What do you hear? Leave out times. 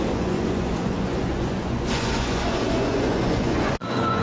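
Osaka Metro subway trains running at station platforms, with abrupt cuts between clips.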